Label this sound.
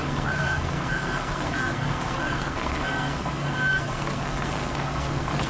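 backup alarm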